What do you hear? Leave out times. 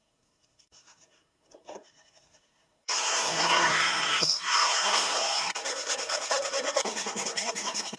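Hand woodworking: repeated strokes of a hand plane shaving wood.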